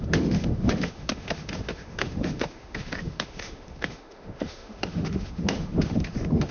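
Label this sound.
wind noise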